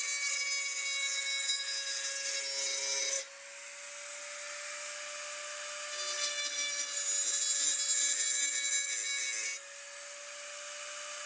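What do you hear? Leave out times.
Dremel rotary tool sharpening the edge of a steel lawn mower blade.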